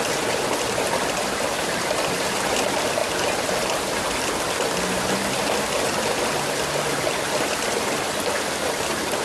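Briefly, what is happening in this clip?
Steady rain falling, with many separate drops ticking through it.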